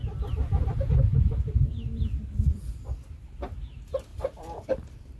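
A flock of free-range hens and roosters clucking, with many short, repeated clucks, over a low rumbling noise in the first half.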